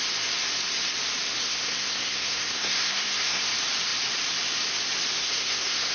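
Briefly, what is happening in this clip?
Marinated chicken pieces sizzling on a hot electric griddle.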